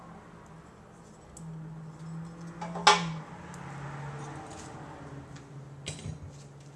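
Metal trivet clanking once, sharp and loud, as it is handled and lifted off a granite countertop, with a second, softer clink about three seconds later.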